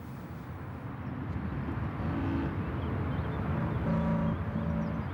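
A low rumbling noise that swells in level, joined about halfway through by short repeated pitched notes.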